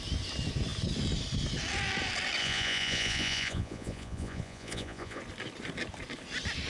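Vultures squabbling over a carcass: a harsh hissing and squealing builds and cuts off sharply about three and a half seconds in, followed by quieter clicks, pecking and rustling of the feeding crowd.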